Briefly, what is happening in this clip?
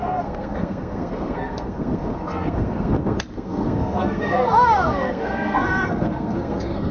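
Wind rumbling on the microphone under spectators' voices at a baseball game.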